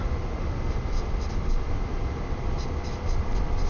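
Stylus writing numbers by hand on a tablet screen: light taps and scratches in a cluster about a second in and another near the end, over a low steady hum.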